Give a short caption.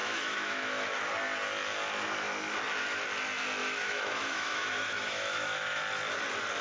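Hypervolt percussion massage gun running steadily, a continuous motor hum with a high whine, its head pressed against the muscles of the upper back.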